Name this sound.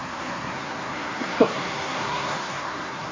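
traffic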